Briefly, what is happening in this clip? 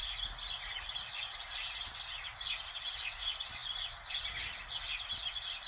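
Birds chirping over a steady background hiss.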